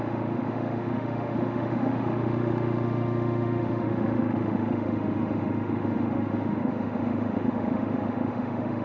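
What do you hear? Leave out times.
Honda CB500F's 471 cc parallel-twin engine heard from the rider's seat on the move.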